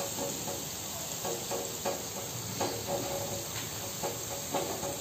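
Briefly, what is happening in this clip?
Oil sizzling around gulab jamun dough balls deep-frying in a pan: a soft steady hiss with irregular small crackles and pops.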